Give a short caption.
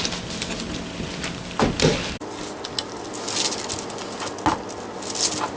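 A knife slicing through roast leg of lamb on paper over a cutting board: faint scraping and rustling as the blade saws through the meat.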